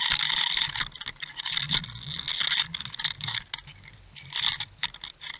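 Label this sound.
underwater camera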